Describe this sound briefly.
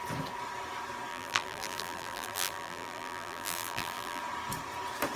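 Scattered small clicks and knocks of things being handled on a workbench, over a steady hum with a faint high tone.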